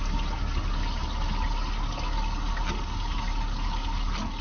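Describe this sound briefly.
Steady rush of running water, unbroken throughout.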